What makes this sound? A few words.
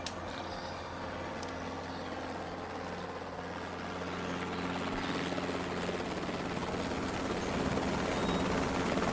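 helicopter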